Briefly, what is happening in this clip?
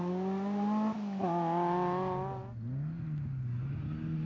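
Historic rally cars, among them Ford Escorts and a Volkswagen Golf, driven flat out one after another.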